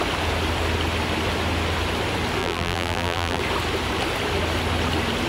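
Creek water running steadily over a stony bed: an even, constant rushing hiss.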